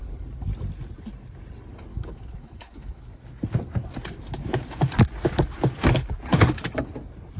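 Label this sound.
fish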